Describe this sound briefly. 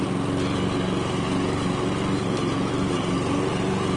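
Walk-behind gasoline rotary lawn mower running steadily while it is pushed across grass.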